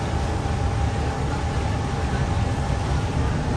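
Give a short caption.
Engines of a Thames Clippers river boat running, heard on board: a steady low rumble with a faint constant whine above it.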